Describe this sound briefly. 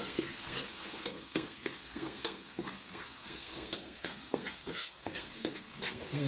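Chopped garlic and onion sizzling in oil in a metal wok, with a metal spoon repeatedly clicking and scraping against the pan as it stirs.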